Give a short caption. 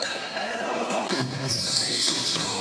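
Basketball being dribbled on a hardwood gym floor during play in a large gym hall, with indistinct players' voices and calls.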